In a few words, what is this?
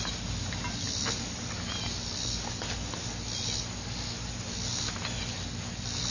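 insect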